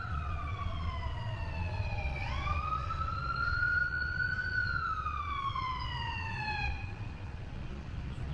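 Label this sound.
siren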